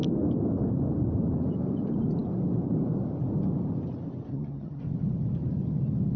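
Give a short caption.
Thunder from a nearby lightning flash.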